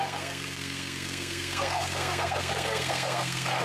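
Piper PA-28's piston engine and propeller ticking over at low power as the aircraft taxis on grass, a steady low hum.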